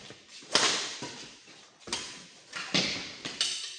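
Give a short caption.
Badminton rally.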